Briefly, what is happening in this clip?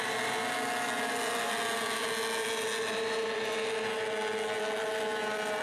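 Several J-class hydroplane outboard engines running at racing speed, a steady high-pitched buzz of overlapping engine notes whose pitches drift slightly as the boats run the course.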